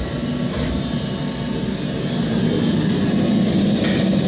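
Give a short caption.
Steady hum of hot-riveting press equipment.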